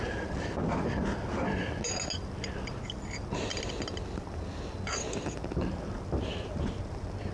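Metal fork clinking and scraping against the inside of a glass jar while a hot dog is worked out of it: scattered light taps, with brief ringing clinks about two seconds in and again about five seconds in.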